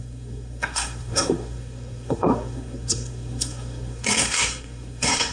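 Small metal parts of a Ronson gas lighter and a screwdriver being handled on a wooden tabletop: a run of about ten short clicks, taps and brief scrapes, starting about half a second in.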